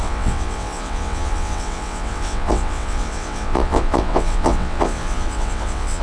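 Stylus writing on an interactive board's screen: soft strokes with a series of sharp taps, most of them in the second half, over a steady low electrical hum.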